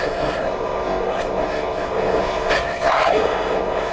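Steady noise with a faint constant hum as a video inspection camera is worked down a chimney flue, with a short knock a little after three seconds, like the camera head bumping the flue wall.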